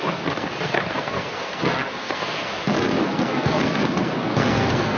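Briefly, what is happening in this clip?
Fireworks display.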